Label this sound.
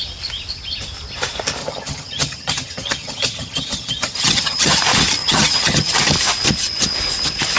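bird; digging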